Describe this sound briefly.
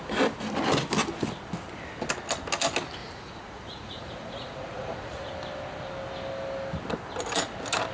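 Cardboard rustling and scraping as a metal ammo can is unpacked from a shipping box, with clusters of sharp knocks and clicks from handling the box and can.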